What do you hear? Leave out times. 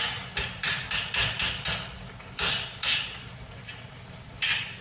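A cooking utensil repeatedly knocking and scraping against a pan as ground meat is chopped up while it browns, in quick runs of sharp clicks with short pauses between them.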